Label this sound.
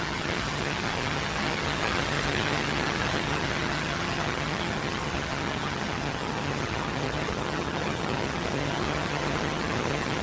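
rain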